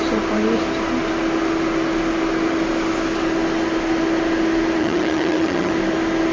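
Inside a 71-619 (KTM-19) tram: a steady electrical hum holding one constant tone over an even rushing noise, from the tram's running equipment.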